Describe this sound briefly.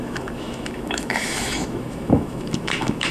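Kinder Joy eggs handled in their foil-plastic wrappers: a run of sharp clicks and taps of the plastic eggs.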